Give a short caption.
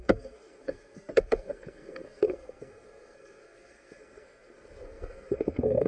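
Underwater sound picked up by a diver's camera.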